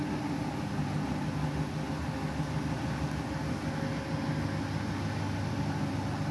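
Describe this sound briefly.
Beko WTK104121W front-loading washing machine spinning its drum at speed: a steady motor hum and whir with a faint constant tone.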